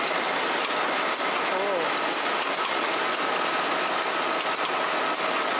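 Automatic silk reeling machine running steadily, with a faint, steady high whine over a loud, busy hall din and background voices.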